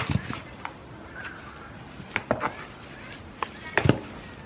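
Young goats butting heads: scattered sharp knocks of heads and horns clashing, in small clusters near the start, in the middle and near the end.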